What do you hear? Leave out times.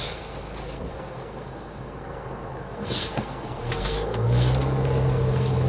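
Cabin sound of a 2015 Range Rover Evoque's 2.0-litre TD4 four-cylinder diesel.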